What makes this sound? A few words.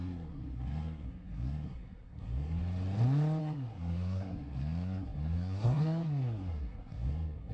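race buggy engine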